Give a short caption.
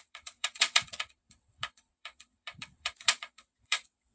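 Screwdriver and hands working on the metal frame and bracket of an opened LED TV: scattered sharp clicks, taps and short scrapes of metal and plastic.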